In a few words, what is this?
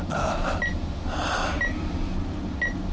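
patient monitor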